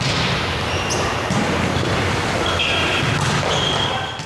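Volleyballs being hit and bouncing on a sports court in a large hall, several sharp smacks with echo, the loudest about three and a half seconds in as a spike is hit, with sneakers squeaking on the court. The sound cuts off abruptly just before the end.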